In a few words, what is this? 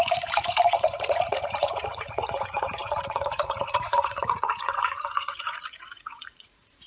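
pouring liquid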